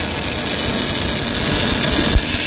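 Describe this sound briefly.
Welding arc of a CLOOS linear seam welder's MIG torch sizzling steadily as the torch runs along a seam, with a few sharp pops of spatter scattered through it.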